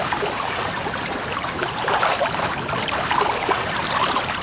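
Lake water lapping and splashing softly around a swimmer, in small irregular splashes.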